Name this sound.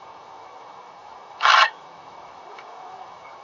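click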